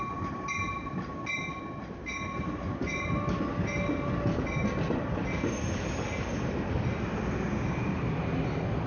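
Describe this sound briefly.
Metra push-pull commuter train arriving at a station, with a bell ringing in rapid, even strokes throughout.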